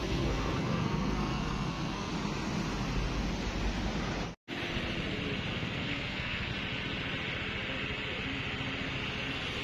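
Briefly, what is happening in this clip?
Road traffic on a wet road: a steady rushing hiss of tyres and engines with vehicles passing.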